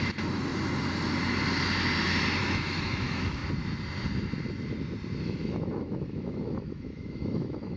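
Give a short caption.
Boeing 757-200 jet engines running as the airliner taxis.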